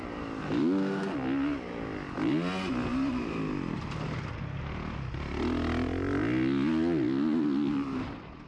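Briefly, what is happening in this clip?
Dirt bike engine heard from on the bike as it is ridden hard around a motocross track, its pitch repeatedly climbing under throttle and dropping at gear changes and roll-offs.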